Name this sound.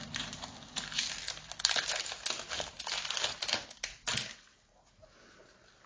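foil wrapper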